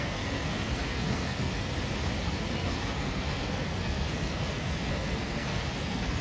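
Tahquamenon Falls' Upper Falls, a wide waterfall of heavy water pouring over a ledge, making a loud, steady rushing sound.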